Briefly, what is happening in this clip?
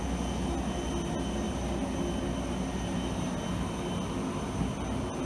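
Jet aircraft noise on an airport apron.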